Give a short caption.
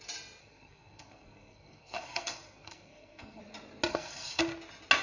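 Stainless-steel kitchenware clinking and knocking.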